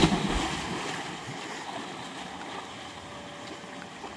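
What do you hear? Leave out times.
Waterfall and stream water running steadily.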